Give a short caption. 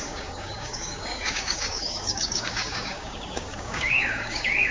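Small birds chirping and singing: quick series of short, high notes and falling phrases, several voices overlapping.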